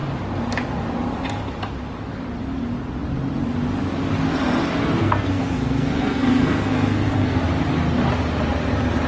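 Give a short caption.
A steady low droning hum, with sharp clicks of a child's hands on a speaker's control panel.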